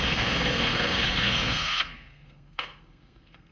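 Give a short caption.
Cordless drill/driver with a socket bit running.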